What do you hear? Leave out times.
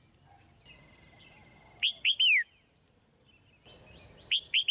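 Red-whiskered bulbul singing.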